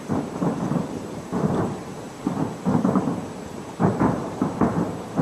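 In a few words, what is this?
fireworks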